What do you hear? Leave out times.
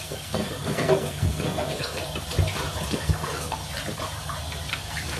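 French bulldog eating wet homemade food from a ceramic bowl: irregular wet smacking, lapping and chewing, over a low steady hum.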